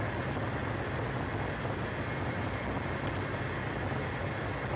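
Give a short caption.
Airliner engines heard from inside the cabin, spooling up to takeoff power during the takeoff roll.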